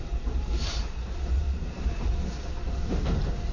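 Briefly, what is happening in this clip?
Running noise of a JR Joban Line commuter train heard from inside the carriage: a steady low rumble with occasional clacks of the wheels.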